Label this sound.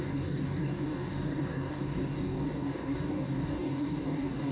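espresso machine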